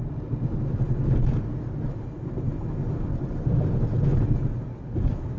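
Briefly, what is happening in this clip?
Car driving on a highway: a steady low rumble of engine and tyre noise, with a few brief thumps.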